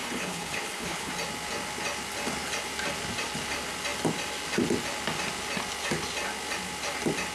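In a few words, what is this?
watch movement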